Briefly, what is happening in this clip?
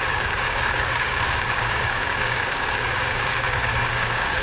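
Home-made ride-on model steam locomotive running along its track, heard from a camera riding on the train: a steady rumble with a continuous hiss over it.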